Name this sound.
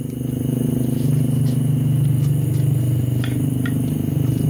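motor hum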